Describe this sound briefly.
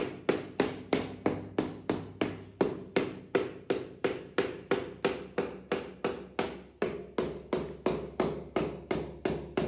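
Rubber mallet tapping ceramic floor tiles to bed them into the mortar.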